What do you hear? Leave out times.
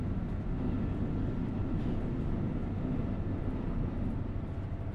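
Cabin sound of a JR Central KiHa 75 diesel railcar running at about 80–90 km/h, heard from a seat directly above its Cummins NTA855-R1 diesel engine. A steady engine drone mixed with wheel and rail noise, with a few knocks from the track.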